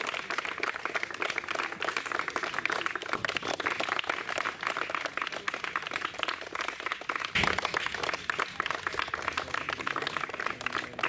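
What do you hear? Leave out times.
A group of people clapping hands in steady, continuous applause.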